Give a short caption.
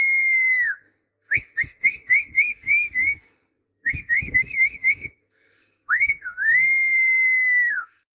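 A person whistling training phrases for parrots to copy. It starts with short rising chirps in twos and threes, moves to quick runs of rising notes.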